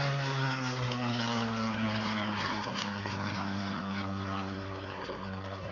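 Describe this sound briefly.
Hawker Hurricane's Rolls-Royce Merlin V12 piston engine droning as the fighter flies low past.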